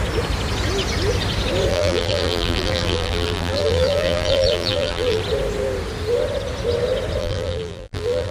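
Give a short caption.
Birds calling: a run of short, low, arching calls repeated in quick succession, with faint higher chirps above them over a steady hiss.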